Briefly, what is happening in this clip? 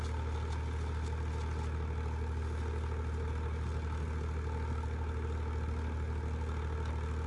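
Engine of a trailer-mounted concrete screed pump running steadily at one constant speed, a deep even hum.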